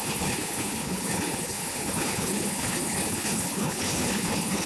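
Steady, loud rush of fast-flowing river water.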